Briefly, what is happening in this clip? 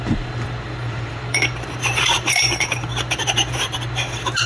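Metal clinks and taps of machined aluminium catch can parts and an Allen key being handled and fitted together.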